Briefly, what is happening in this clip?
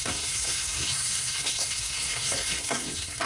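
Garlic, chili and bay leaves sizzling in hot palm oil in a metal wok, with a spatula scraping and knocking against the pan as it is stirred. The knocks come irregularly over the steady sizzle.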